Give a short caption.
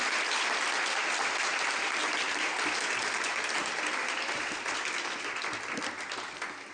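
Audience applauding.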